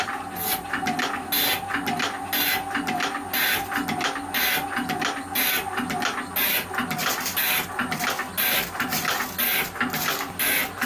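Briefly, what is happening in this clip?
Elliott 10M metal shaper running.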